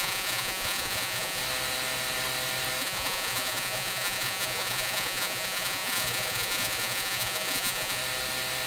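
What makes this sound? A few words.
electrical hum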